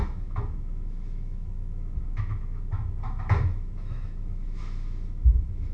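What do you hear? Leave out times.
Occasional knocks and clatters of things being handled and set down on a wooden kitchen worktop.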